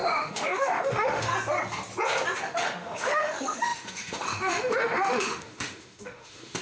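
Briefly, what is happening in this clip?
Two female dogs fighting, with barking and yelping.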